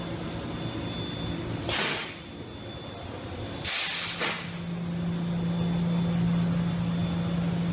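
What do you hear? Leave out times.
Pneumatic industrial vibrator bolted to a stainless steel bin, running with a steady hum and constant air hiss.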